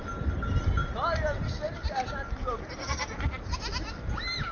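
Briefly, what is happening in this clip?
Sheep and goats bleating.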